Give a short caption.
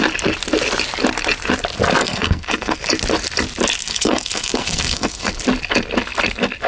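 Close-up crunching and chewing of crispy battered fried chicken, with the crust crackling over and over as it is bitten and chewed.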